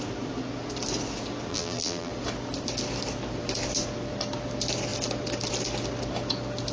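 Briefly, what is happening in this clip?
Irregular small clicks and taps from a homemade pump well of drinking straws and wooden skewers in a plastic bottle, as its skewer handle is worked up and down, over a steady low hum.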